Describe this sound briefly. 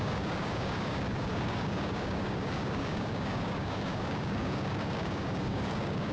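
Heavy wind buffeting on a GoPro's microphone, very loud and steady, over the even drone of a motorcycle engine at cruising speed.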